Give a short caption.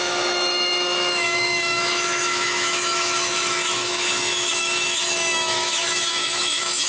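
Table saw blade ripping lengthwise through a green elm branch, a steady motor hum under the dense noise of the cut.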